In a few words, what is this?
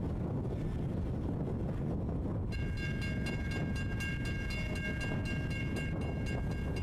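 steam whistle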